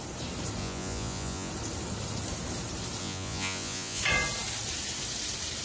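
Steaks sizzling in a cast-iron skillet as they are turned with metal tongs. About four seconds in there is a sharp metallic clink with a brief ring, the tongs striking the pan.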